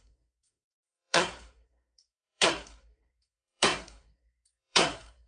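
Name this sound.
pistol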